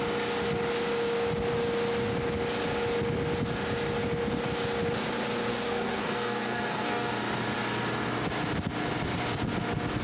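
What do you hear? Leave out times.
Motorboat engine running steadily under way, a constant drone mixed with wind and water rush.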